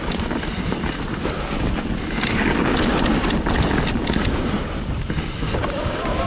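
Mountain bike descending a dirt trail: wind buffeting the microphone over the rumble of tyres on the ground, with frequent sharp knocks and rattles from the bike over bumps.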